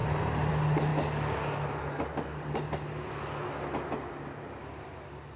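JR East HB-E300 series hybrid diesel railcar passing through a station: a steady engine hum under a rushing of wheels on rail, with several sharp clicks of the wheels over rail joints, fading away in the last couple of seconds as the train recedes.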